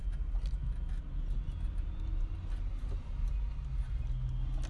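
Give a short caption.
Steady low rumble of a car driving at highway speed, heard from inside its cabin, with a semi-truck running close alongside.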